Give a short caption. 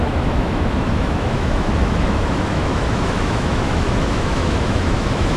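Steady, unbroken rush of a waterfall pouring into its plunge pool, whitewater churning below.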